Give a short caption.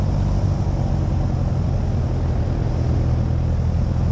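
Cessna 172's piston engine and propeller running steadily in flight: an even low drone with a light hiss of airflow over it.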